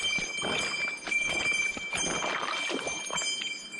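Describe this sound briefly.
Footsteps on the loose river stones of a bank.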